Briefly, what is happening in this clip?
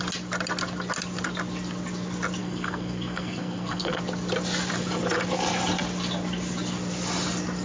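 Irregular small clicks and taps of Lego plastic pieces being handled and fitted back together on the toy garbage truck, over a steady low hum.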